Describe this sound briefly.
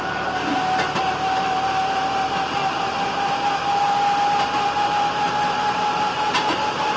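Railroad motorcar (speeder) running along the track: a steady mix of engine and wheel-on-rail noise with a whine that slowly rises in pitch.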